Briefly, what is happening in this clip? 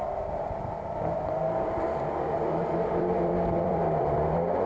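UAZ-469 off-roader's engine revving up and down as it churns through a muddy rut, growing louder as it comes close and fading after it passes.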